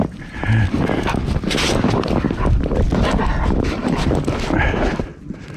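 A dog playing in fresh snow right at the microphone: irregular crunching and scuffling of snow, with a short human laugh at the start.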